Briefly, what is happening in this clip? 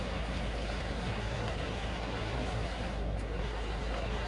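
Heavily loaded medium truck's engine running steadily under load as the truck crawls up a steep dirt track, with a deep, even rumble throughout.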